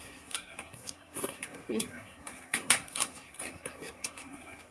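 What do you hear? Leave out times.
Close-up eating sounds of a person eating by hand: scattered wet smacks and clicks of chewing.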